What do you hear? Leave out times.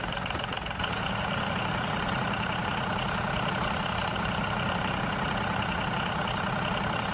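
Tractor engine running steadily with a fast even chug.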